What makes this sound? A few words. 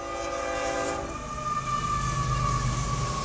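train horn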